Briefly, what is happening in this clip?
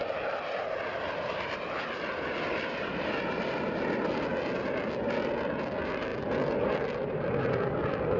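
USAF F-15 fighter jet's twin turbofan engines, loud and sustained as it flies past and climbs away.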